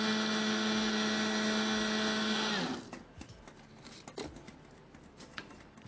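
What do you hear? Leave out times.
Small electric food chopper running at a steady pitch while it grinds cookies into crumbs.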